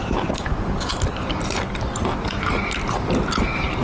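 A man chewing food close to a clip-on microphone: wet mouth sounds broken by irregular sharp clicks and crackles, several a second.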